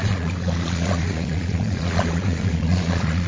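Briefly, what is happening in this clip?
Wind buffeting the microphone in a steady low rumble, with faint small ticks and splashes of calm sea water.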